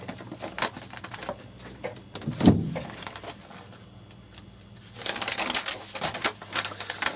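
A sheet of paper being unfolded and handled, rustling and crinkling in two spells, with one short low sound about a third of the way in that is the loudest moment.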